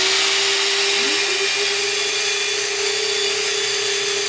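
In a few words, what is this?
flow bench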